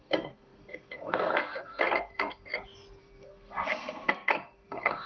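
Archdale milling machine spindle assembly being drawn out of the machine's head by hand: a series of sharp metal clinks and scrapes, over a faint steady hum.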